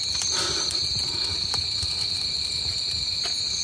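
Night insects trilling: a steady, unbroken high-pitched whine. A few faint sharp clicks are heard over it.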